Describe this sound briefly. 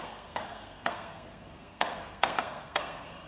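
Pen tapping and sliding on a writing board as words are written: irregular sharp taps, often two or three close together, each with a short ringing decay, and a faint brief squeak now and then.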